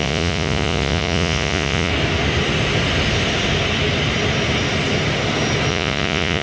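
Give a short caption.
Airbus A321-231's IAE V2500 turbofan engines running steadily at taxi power: an even jet noise with thin, steady high whining tones over it.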